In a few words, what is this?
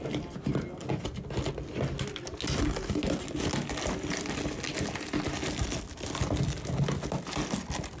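plastic wrap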